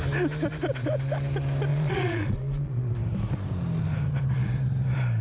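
Enduro motorcycle engine revving up and held steady at high revs for about five seconds, its pitch dropping away near the end.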